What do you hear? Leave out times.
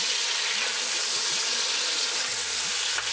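Lamb pieces sizzling in hot oil with fried onions in an aluminium pot, stirred with a wooden spoon.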